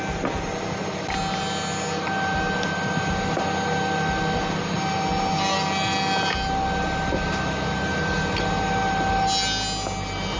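Electric power tool cutting wood: a steady motor whine over a low hum, with a few sharp knocks.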